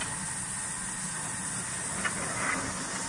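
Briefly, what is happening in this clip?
Steady hiss of steam from a 7¼-inch gauge De Winton vertical-boiler steam locomotive standing in steam, with a few faint knocks.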